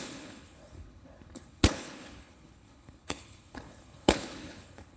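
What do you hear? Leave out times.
Aerial fireworks bursting overhead.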